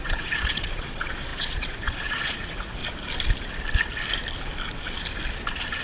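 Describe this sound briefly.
Kayak paddle blades dipping and pulling through calm water in a steady run of strokes, with splashes and drips from each blade.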